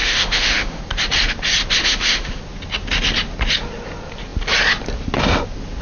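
Small wooden disc rubbed against a hand-held sanding stick: a run of short, irregular scratchy sanding strokes, the loudest near the end. It is sanding off a thin film of glue that made the disc fit too tightly.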